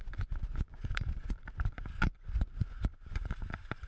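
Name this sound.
hang glider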